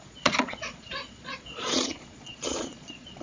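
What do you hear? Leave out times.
Close-up eating sounds: a metal spoon clicking and scraping on a plastic plate, with slurps and wet chewing of rice and soft young-coconut flesh soaked in milk.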